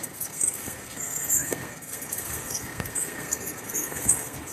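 Bicycle being ridden on pavement, heard through a handlebar-mounted phone: light rattling and clicks, a few sharp knocks, and scattered short high chirps.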